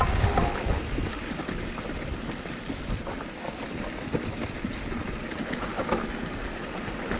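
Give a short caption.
Mountain bike rolling fast down a dirt trail: wind rumbling on the rider-mounted camera's microphone over tyre noise on dirt, with scattered clicks and knocks as the bike goes over bumps.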